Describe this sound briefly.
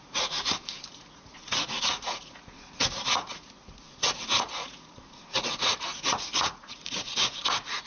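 A kitchen knife cuts tomatoes on a wooden cutting board, making irregular sharp knocks of the blade against the wood.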